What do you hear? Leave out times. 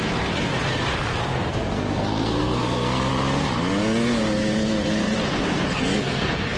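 Husqvarna enduro motorcycle engine under hard throttle on a dirt trail, its pitch repeatedly climbing and dropping back as the rider accelerates and shifts, with steadier stretches in between.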